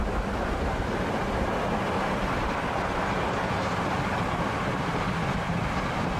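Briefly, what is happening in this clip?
DR class 50 steam locomotive 50 3648 working hard with a train, its exhaust beat heard from a distance as a heavy rumble mixed with wind noise on the microphone.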